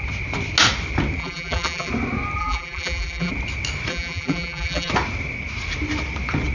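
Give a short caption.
Sparse clinks of hand tools being worked on a motorcycle.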